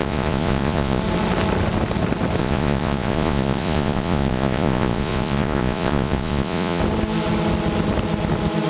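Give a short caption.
DJI Phantom 2 quadcopter's motors and propellers buzzing steadily, heard through the on-board GoPro, with wind rushing over its microphone.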